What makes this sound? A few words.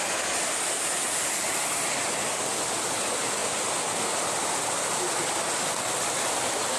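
waterfall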